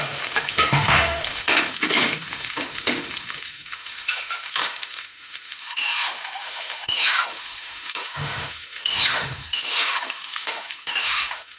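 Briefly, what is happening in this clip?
Cut okra going into hot oil in a metal kadai.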